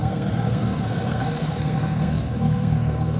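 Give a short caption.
A pressure washer running steadily while a hammerhead surface cleaner is pushed over wet concrete. A constant hiss of high-pressure water sits over a steady engine hum.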